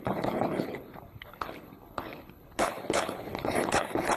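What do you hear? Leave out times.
Handgun shots fired in quick strings of several shots each, with short pauses between strings, as a shooter works through a practical-shooting stage.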